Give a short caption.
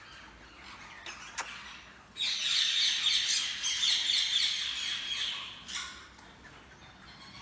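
Sun conure chick giving rapid series of short, high, raspy calls while held for a leg ring to be slipped over its foot, calls of a frightened chick fussing at the handling.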